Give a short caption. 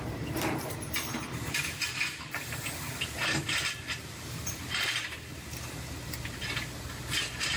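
Body-shop clamp and chain work in several short takes: a Milwaukee cordless impact wrench rattling as it tightens a pulling clamp onto a damaged rear body panel, with metal clanks and clicks of clamps and chain.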